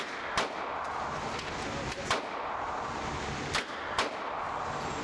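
Single gunshots fired one at a time from a shoulder-fired gun in an indoor shooting range, about six sharp cracks at uneven spacing, some in quick pairs, over a steady background rush.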